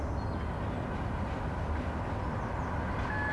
North Manchester - 7 Hours Later Alarm Still Bleeping
An alarm still ringing over 7 hours later.